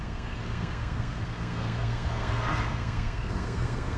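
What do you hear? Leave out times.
City street traffic: a steady low rumble of road vehicles.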